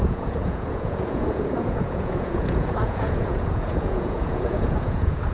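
River water rushing along a raft's inflatable pontoons, with wind buffeting the microphone.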